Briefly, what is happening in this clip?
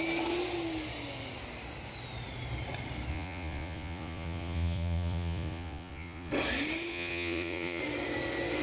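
An electric angle grinder whines steadily.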